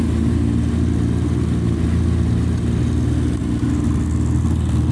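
A 1999 Suzuki GSX-R1100's inline-four engine idling steadily and running smoothly, with no revving.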